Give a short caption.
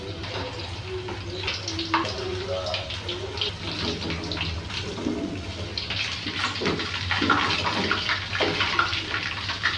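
Battered chicken pieces sizzling and crackling in hot oil in a wok.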